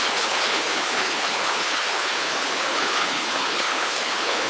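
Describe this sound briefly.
Steady outdoor ambient hiss.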